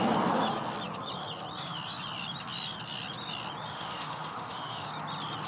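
Many birds calling at once: short high notes that rise and fall, overlapping without a break. A broad rushing noise is loudest in the first second, then eases.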